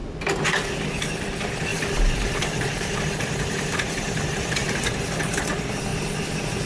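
Elfa reel-to-reel tape recorder fast-winding its tape, a faint steady whir of the spinning reels. A piano-key click comes at the start and a sharper key clunk about six and a half seconds in.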